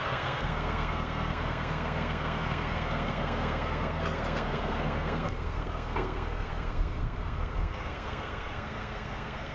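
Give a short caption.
Kenworth T880 semi truck's diesel engine idling steadily.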